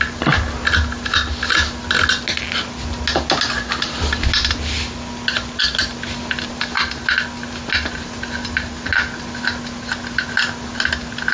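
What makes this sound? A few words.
screwdriver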